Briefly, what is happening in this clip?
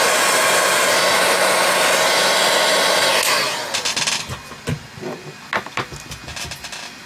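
Craft heat gun blowing steadily, with a steady motor whine, drying a wet coat of crackle medium on card.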